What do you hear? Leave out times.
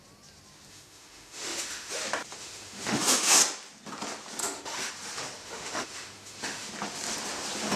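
Mission Workshop rolltop messenger bag being packed and handled: its fabric rustles and scrapes, and straps and items knock against it, in irregular swishes.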